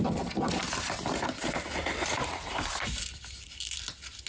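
Paper rustling and crinkling with small taps as stickers and a planner page are handled and pressed down by hand; it quiets to scattered light clicks about two and a half seconds in.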